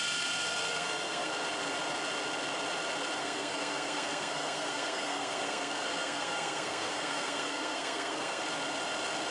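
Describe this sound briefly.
An Avro Vulcan's Bristol Siddeley Olympus turbojet running at full throttle, giving the Vulcan's signature howl, which comes from air moving through the engine's intake.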